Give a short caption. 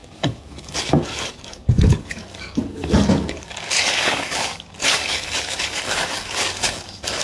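Cardboard box being handled, with a few knocks and thumps.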